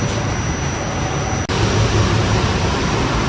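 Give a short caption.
Staten Island Railway train running: a steady rumble and hiss with a thin high-pitched whine.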